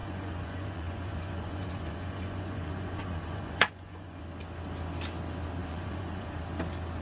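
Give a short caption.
A plastic Coca-Cola bottle twisted open with a short hiss of escaping gas.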